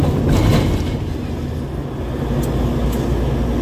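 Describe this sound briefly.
Truck-trailer's diesel engine running steadily under way with road noise, and a few brief knocks scattered through.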